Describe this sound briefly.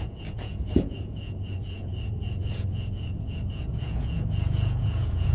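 Rubbing and handling noise of copper house wires being twisted together with combination pliers at a plastic junction box.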